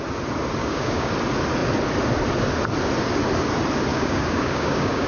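Whitewater rapids of a mountain river rushing close by, loud and steady.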